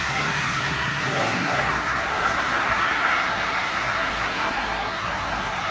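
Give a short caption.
Zillertal Railway diesel railcar running along the narrow-gauge line: a steady low engine hum under wheel-and-rail noise.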